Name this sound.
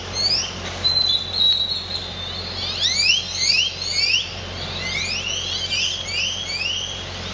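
birds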